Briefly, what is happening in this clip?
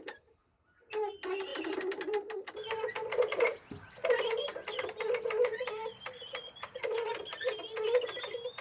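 Hand-cranked two-speed winch clicking rapidly as its ratchet turns while hoisting a log.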